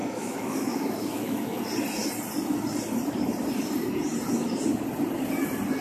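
Jet engines of a Boeing 777 airliner running at taxi power as it rolls slowly: a steady low rumble with a hiss on top that swells now and then.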